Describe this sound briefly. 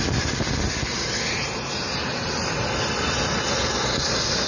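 A steady hiss that runs on without a break.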